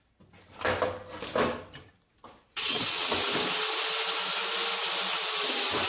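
A few knocks as an angle grinder is picked up and handled. About two and a half seconds in, the grinder with its cutoff wheel switches on suddenly and runs at a steady, loud, hissing whine.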